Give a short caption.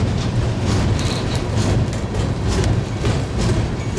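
Freight cars (lumber-laden centerbeam flatcars and boxcars) rolling past close by: a steady rumble of steel wheels on rail, with irregular clicks and clacks as the wheels cross rail joints.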